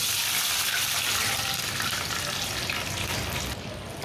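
Water poured from a bowl into a hot pan of oil and cumin seeds, splashing and sizzling as it hits the oil. The hiss starts suddenly and slowly dies down.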